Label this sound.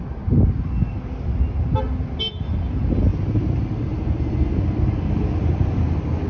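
trolley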